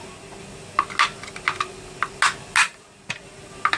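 Irregular sharp plastic clicks and clacks as the hard plastic body of an Aputure Amaran 198 LED light panel is handled and its parts are fingered, about eight in all, the loudest about three-quarters of the way through. A faint steady hum runs underneath.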